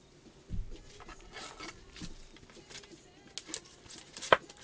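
Plastic rustling and light clicks as a trading card in a soft plastic sleeve is worked into a rigid plastic toploader by gloved hands. There is a dull thump about a second in and a sharp click near the end.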